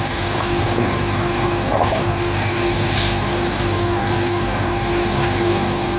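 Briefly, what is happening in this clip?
Steady hiss of a pot of chicken vegetable soup boiling on a gas stove, under a constant hum.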